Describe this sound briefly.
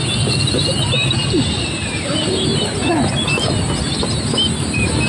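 Ruddy-breasted crake calling: two drawn-out, harsh call phrases.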